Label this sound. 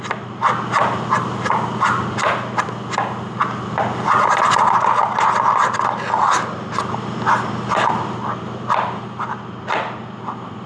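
plastic egg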